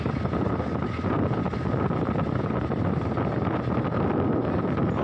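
Traditional wooden trawler under way: its engine runs steadily beneath wind buffeting the microphone and the rush of waves along the hull.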